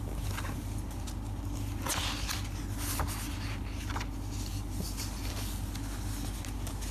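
Pages of a paperback picture book being turned by hand: a few crisp paper rustles and taps about one and a half to two and a half seconds in, over a low steady hum.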